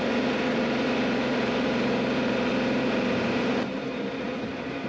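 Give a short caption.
John Deere compact tractor's diesel engine running steadily while the tractor works.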